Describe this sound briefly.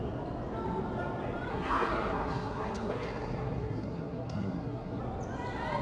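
A basketball bouncing on a hardwood gym floor, with sneakers squeaking in short high chirps and a few sharp knocks, in an echoing hall.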